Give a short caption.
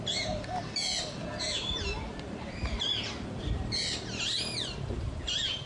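Several birds chirping and calling over one another in many short, sharp calls and trills.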